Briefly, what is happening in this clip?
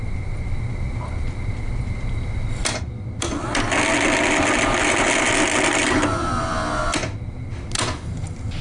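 Telephone answering machine being worked.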